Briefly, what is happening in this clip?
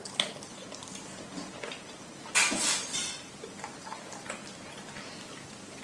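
Dog chewing carrot pieces.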